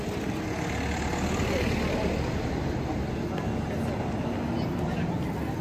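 Busy pedestrian street ambience: a steady low rumble under a mix of passers-by's voices and general street noise.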